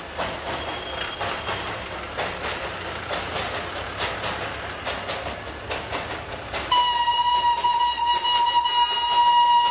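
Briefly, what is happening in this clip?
Darjeeling Himalayan Railway steam locomotive working, with rhythmic exhaust beats.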